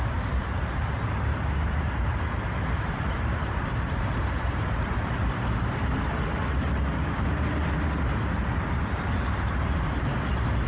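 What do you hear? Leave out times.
Steady outdoor city noise: a low, unbroken rumble of road traffic mixed with wind buffeting the microphone.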